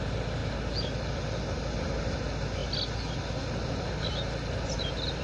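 Kubota MU5502 tractor's diesel engine running steadily at a distance as it drives a rotavator through a flooded paddy, with a few short, high bird chirps scattered over it.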